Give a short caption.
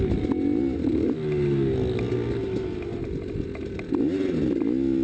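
Dirt bike engine, the rider's orange KTM, revving up and down repeatedly as the throttle is worked through soft sand.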